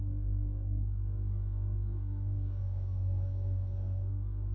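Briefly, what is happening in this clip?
Kubota V1505 four-cylinder diesel of an Avant 635 compact loader running under load.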